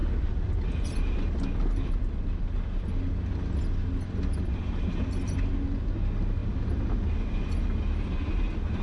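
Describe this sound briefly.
Nissan Patrol Y60 off-road vehicle driving over rough terrain: a steady low engine drone.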